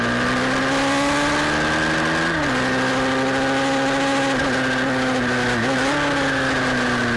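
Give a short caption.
Single-cylinder pit bike engine heard from on board, its revs climbing and falling again and again as it is ridden through corners and straights, with several short, sharp dips in pitch.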